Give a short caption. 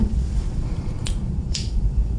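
Light handling noises at a fly-tying vise while a UV curing light is used.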